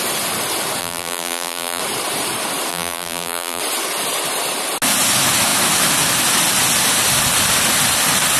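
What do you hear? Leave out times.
Steady rush of creek water flowing over rocks.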